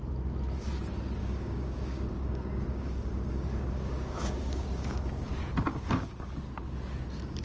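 Wind buffeting the microphone over open water, a steady low rumble, with a few short knocks about five and a half seconds in.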